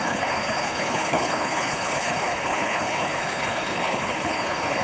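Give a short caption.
Airbus A310 twinjet's engines running at taxi power as the airliner rolls in toward the stand.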